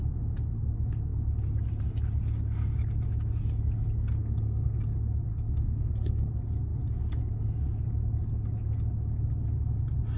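A person chewing a mouthful of sushi roll, with soft scattered mouth clicks, over the steady low hum of an idling car heard from inside the cabin.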